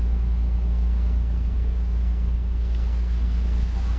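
A boat's engine running with a steady, loud low drone, heard from on board.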